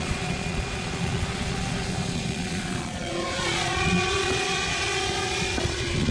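MSH Protos RC helicopter running with a steady whine and rotor hum, growing louder and bending in pitch as it lifts off and flies past about three and a half seconds in. A brief louder sound near the end.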